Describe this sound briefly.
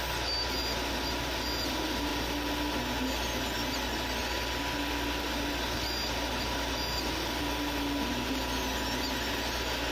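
Tenlog Hands 2 3D printer running a print.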